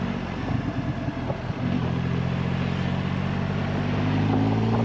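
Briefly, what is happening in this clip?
Triumph Rocket 3's inline-three engine running at a low, steady cruise.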